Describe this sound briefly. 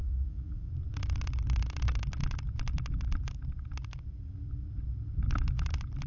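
Porsche Macan driving slowly over a rutted sandy dirt track, heard from inside the cabin: a heavy low rumble of tyres and suspension, broken by several bouts of sharp knocks and rattles as the car goes over bumps.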